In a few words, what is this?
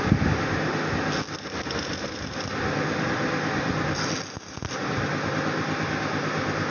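chop saw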